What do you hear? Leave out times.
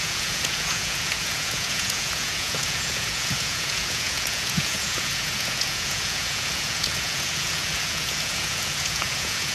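Steady rain falling, an even hiss throughout with scattered sharp drop ticks.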